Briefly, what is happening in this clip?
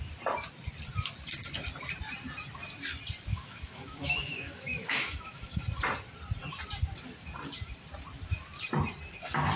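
Scattered rustling and knocking as a kithul palm's hanging flower cluster is handled high in the tree.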